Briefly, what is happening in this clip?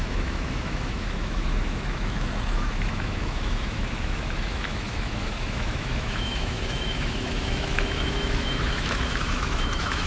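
City street ambience with a steady low traffic rumble.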